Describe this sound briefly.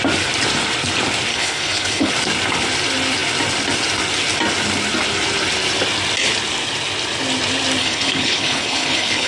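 Boiled peanuts in their shells stirred with a wooden spatula in a hot stainless steel pan: a steady sizzle of the remaining cooking liquid, with scattered knocks and rattles of shells and spatula against the pan.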